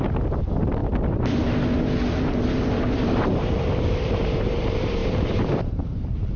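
Heavy wind buffeting the microphone over a small boat's outboard motor running at speed through choppy sea, with water rushing along the hull. From about one and a half seconds in, a steady engine tone is heard that steps up in pitch about halfway through, until shortly before the end.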